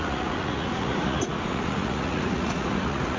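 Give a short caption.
Steady road traffic noise from passing vehicles.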